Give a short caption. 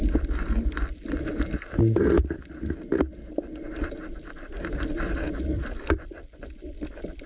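Underwater sound picked up by a camera held below the surface: a steady, muffled rumble of water moving against the housing, with many sharp clicks and knocks as the gear is handled.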